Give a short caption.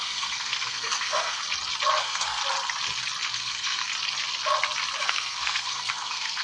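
Breaded fish fillets sizzling and crackling in a pan of hot oil, with scattered clicks of metal tongs as the pieces are turned.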